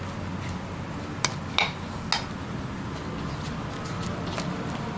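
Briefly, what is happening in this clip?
A plastic rice paddle knocking and scraping against a plastic bento tray while rice is packed in: a handful of separate light clicks spread irregularly over a steady low background hum.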